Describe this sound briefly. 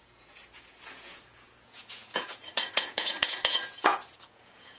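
Blacksmith's hand hammer forging the red-hot end of a flat iron bar on an anvil: quick runs of ringing metal-on-metal blows with short pauses between them.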